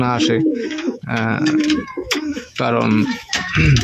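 Domestic pigeons cooing: a series of low coos, each about half a second long.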